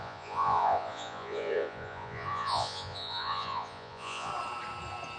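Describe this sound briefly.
Basketballs bouncing on hardwood courts amid scattered voices, echoing in a large multi-court gym.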